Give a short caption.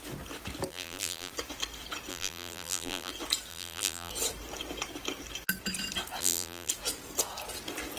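Close-miked mukbang eating sounds: chewing and crunching of sauce-coated skewered vegetables and fish cakes, with wet mouth sounds and many sharp clicks of bamboo skewers knocking together and against the foil tray.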